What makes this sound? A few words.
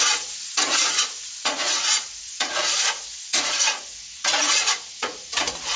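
griddle scraper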